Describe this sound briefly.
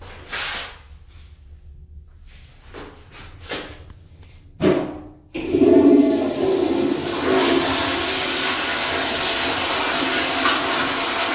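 Commercial toilet with a chrome manual flush valve flushing. A few short knocks come first.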